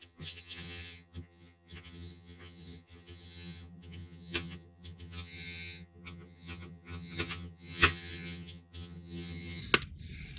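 Small FM screws being driven into the plastic lower skeleton of a model with a screwdriver: a series of short scratchy turns with a few sharp clicks.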